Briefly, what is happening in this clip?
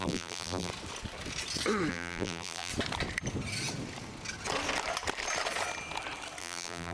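Bicycle with a wire front basket rattling and clinking as it is ridden over pavement.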